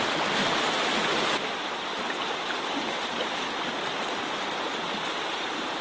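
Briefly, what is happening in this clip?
Shallow rocky river rushing over a riffle of stones.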